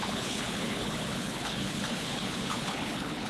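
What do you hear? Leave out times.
Smoked brisket for a cheesesteak sizzling steadily on a hot flat-top griddle, with a few light clicks.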